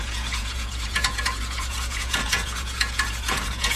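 Wire whisk stirring a heating basting sauce in a stainless steel saucepan: a quick, uneven run of scrapes and light clicks of the wires against the pan.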